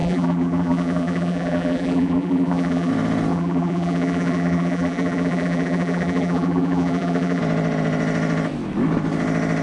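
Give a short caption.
Motorcycle engine pulling hard at high, steady revs while riding. There are brief drops in revs several times, where the throttle is closed or a gear is changed.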